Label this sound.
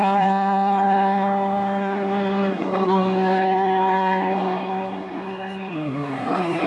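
rally car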